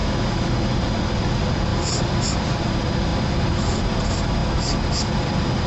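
Charcoal pencil scratching on sketchbook paper in a series of short, faint strokes, over a steady low room hum.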